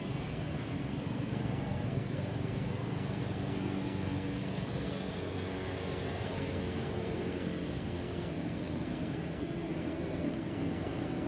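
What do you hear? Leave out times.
Steady drone of an engine running in the background.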